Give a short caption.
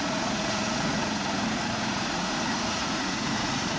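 Air ambulance helicopter running on the ground: a steady turbine whine held on one pitch over a loud, even rush of rotor and engine noise.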